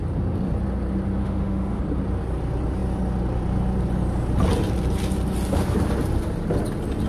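Farm telehandler's diesel engine running steadily as its forks lift a concrete floor slat, with a few knocks about four and a half to six and a half seconds in.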